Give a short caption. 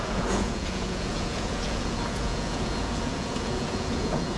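Steady hum and rush of a Singapore MRT train standing at an underground platform.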